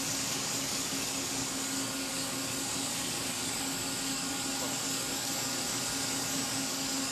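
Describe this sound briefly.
Steady hum of running machinery: an even hiss with a steady droning tone underneath and a few fainter steady tones above it.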